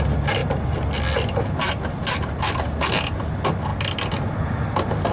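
Ratcheting screwdriver clicking in short, irregular runs as a taillight mounting screw is tightened.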